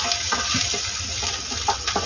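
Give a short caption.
Freshly added chopped onions sizzling in hot oil in a kadai while a wooden spatula stirs them, scraping and tapping on the pan.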